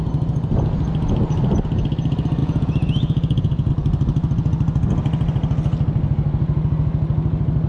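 Yamaha Raptor 700 ATV's single-cylinder engine idling with a steady, even pulse.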